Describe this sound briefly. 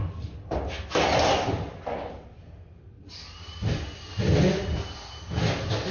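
Cordless drill running in several short bursts as screws are driven into a steel frame, with a thin whine in one run, and knocks and clatter from handling on the frame.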